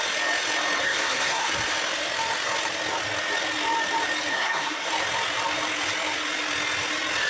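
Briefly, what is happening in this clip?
Electric angle grinder with a sanding disc running steadily, sanding cedar root wood, with a constant high whine over the motor hum.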